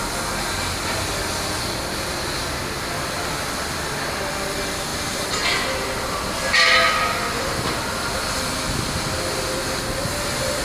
Kniewska TR, Szczecin, Poland
Small factory ambiance.